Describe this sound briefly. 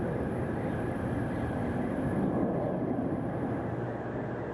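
Jet airliner engines running steadily, a continuous rush with a high thin whine in it.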